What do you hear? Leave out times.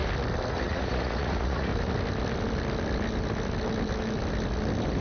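Wind buffeting the microphone of a camera on a moving bicycle, over the rolling hiss of the tyres on wet asphalt.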